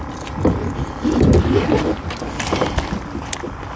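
Two dull thumps in the first two seconds, then scattered light clicks and rattles: a landing net and tackle being handled on a kayak as a large fish is netted.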